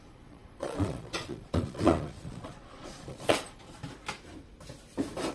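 Small objects being handled and set down on a work table: a few short knocks and clatters, starting about half a second in, typical of rummaging among craft supply containers.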